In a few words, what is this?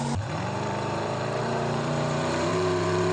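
truck engine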